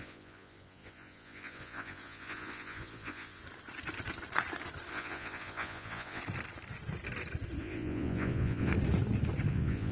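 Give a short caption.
Bicycle riding along a dirt forest trail.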